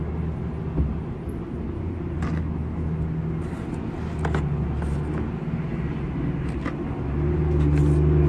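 A motor vehicle's engine running nearby as a steady low rumble that grows louder near the end, with a few faint light clicks.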